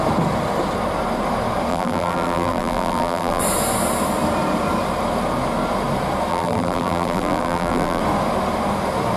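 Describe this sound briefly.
Class 165 diesel multiple unit standing at the platform with its underfloor diesel engines idling steadily.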